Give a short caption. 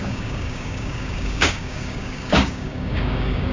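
Inside the cab of an NS electric train: a steady low rumble and hum with scattered clicks and clunks.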